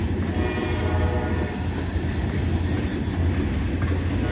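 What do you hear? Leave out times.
Loaded stone hopper cars of a long, heavy freight train rolling past, steel wheels grinding on the rails. A steady whine of several tones sits over a low rumble.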